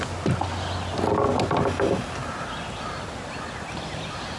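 A bird calling: three short, harsh calls in quick succession about a second in, with a light click just before.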